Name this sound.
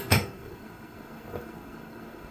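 MIG welder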